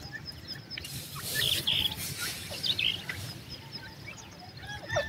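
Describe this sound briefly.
Birds chirping: faint, scattered short calls, some sliding down in pitch.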